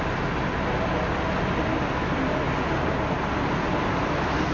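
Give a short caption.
Armoured military vehicles driving slowly past on a wet road, engines running over steady traffic noise.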